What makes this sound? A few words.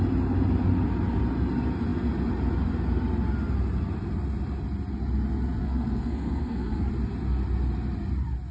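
wheel loader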